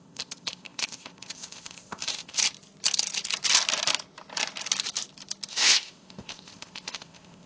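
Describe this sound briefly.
Gloved hands rubbing and pressing transfer paper down over a vinyl stencil on a plastic disc.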